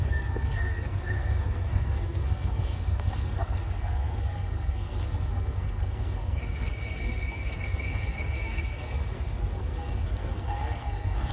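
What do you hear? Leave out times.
Steady high-pitched drone of insects, with a few held whistled bird notes coming and going and a low rumble underneath; faint scattered clicks.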